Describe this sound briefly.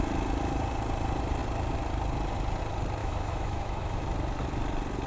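Motorcycle engine running under way, with wind rush and the tyres on a wet road.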